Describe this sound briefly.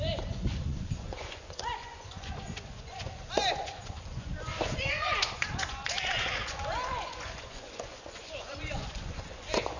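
A soft tennis rally: the rubber ball is struck by rackets and bounces off the court in sharp knocks, and players' feet move on the court. Voices and shouts come and go throughout, over a steady low rumble.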